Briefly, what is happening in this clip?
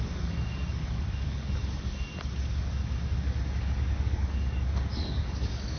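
Outdoor street ambience: a steady low rumble.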